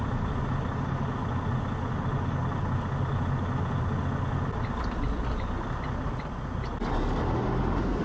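Semi-truck's diesel engine heard from inside the cab, a steady low rumble as the truck creeps to a stop. About six and a half seconds in, the sound cuts abruptly to louder engine and road noise from a moving truck.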